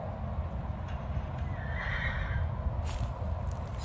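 A horse whinnies once, about two seconds in, while horses gallop in play. A few hoof knocks follow near the end, over a steady low rumble.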